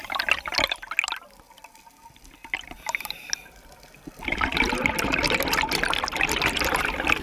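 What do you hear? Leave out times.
Scuba regulator breathing picked up underwater by the camera.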